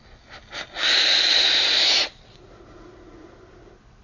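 A long drag drawn through a vape atomizer on an RX200 mod, freshly wicked and built at 0.54 ohm: one loud, airy hiss lasting just over a second, starting about a second in. After it comes only faint breath.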